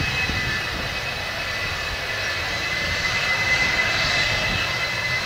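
F-4EJ Kai Phantom II's twin J79 turbojets running at taxi power: a steady high-pitched jet whine in several tones that drift slightly in pitch, over a low rumble.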